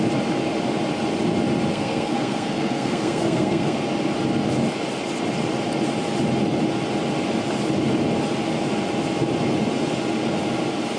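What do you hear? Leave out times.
Steady airliner cabin noise in flight: the even rumble of the engines and rushing air.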